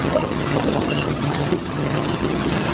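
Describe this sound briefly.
A 4x4 driving along a rough, muddy dirt track, heard from inside the cab: steady engine and road noise as the vehicle jolts over the ruts.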